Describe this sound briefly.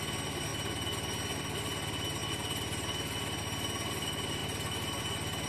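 Steady machinery running, with a constant high whine over a rumbling noise.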